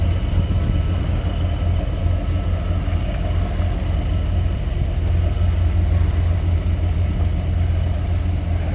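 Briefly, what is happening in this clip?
A 4x4 off-road truck's engine idling steadily, a low even hum with no revving.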